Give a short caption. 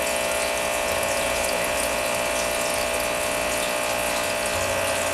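Aquarium filter running: steady water churning with a steady motor hum.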